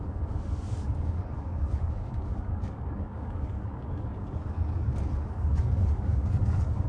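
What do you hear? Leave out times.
Steady low road-and-tyre rumble of a 2024 Toyota RAV4 Limited being driven, with a few faint knocks scattered through it.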